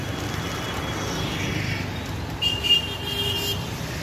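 Steady street traffic on a busy road, with motorbike and car engines passing. A high horn tone sounds for about a second midway.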